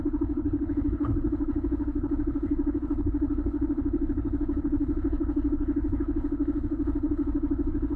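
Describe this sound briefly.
Container prime mover's diesel engine idling steadily, with an even low throb under a constant hum.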